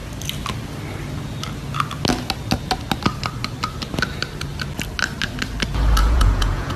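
Teeth biting and chewing on a wooden pencil: a quiet run of small sharp clicks, about five a second, starting about one and a half seconds in, then a short low rumble.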